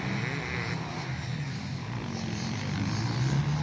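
Off-road enduro motorcycle engine running and revving, its pitch wavering and climbing about three and a half seconds in.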